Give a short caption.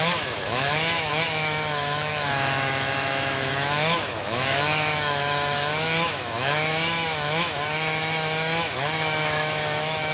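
Engine-driven homemade circular sawmill cutting through a mahogany log.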